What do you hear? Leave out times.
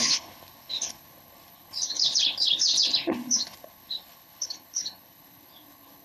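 Small birds chirping in short bursts, mixed with scattered rustles and sharp clicks of dry leaves as a cat moves about and pulls at a dead bird.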